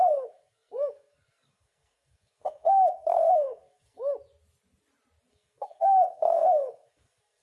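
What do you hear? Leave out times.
Spotted dove cooing its repeated territorial call.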